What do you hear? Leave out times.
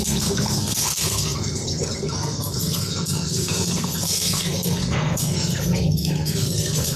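Two cats eating food out of a plastic bag: wet chewing and licking, with short sharp crinkles of the plastic now and then.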